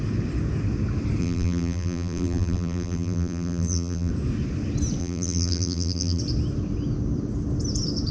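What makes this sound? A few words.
bird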